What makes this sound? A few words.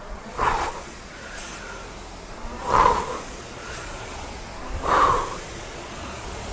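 rowing machine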